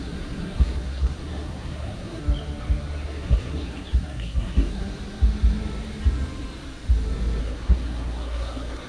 金崙林道, Taimali Township - In front of the hot spring hotel
Traffic sound, Bird cry, Karaoke, In front of the hot spring hotel